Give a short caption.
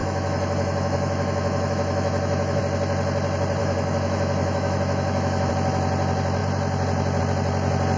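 Hitachi hydraulic excavator's diesel engine running steadily, heard from inside the operator's cab.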